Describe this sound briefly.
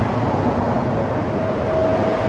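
Road traffic.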